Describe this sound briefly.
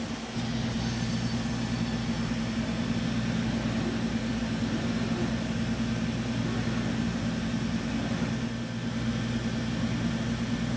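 Steady hum of a powered-up DMG DMU 100P duoBlock five-axis CNC vertical mill running, its motors and pumps giving a constant low drone.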